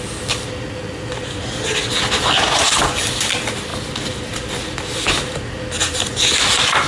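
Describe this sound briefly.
Sheets of sketch paper and book pages being turned and handled by hand.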